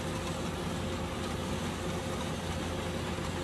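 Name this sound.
combine harvester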